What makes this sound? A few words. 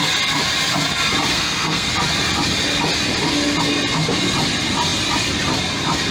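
steam train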